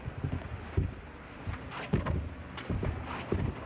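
Low rumble of wind buffeting a handheld microphone, with irregular thumps of handling and steps as the camera is carried along.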